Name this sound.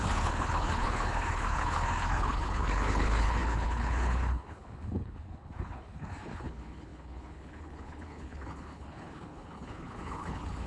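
truck engine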